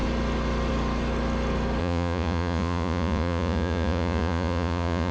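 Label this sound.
tractor engine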